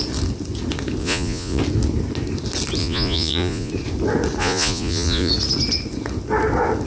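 Small fire of burning ballet flats crackling, with scattered sharp pops over a steady low rumble. A songbird repeats a short chirping phrase three times.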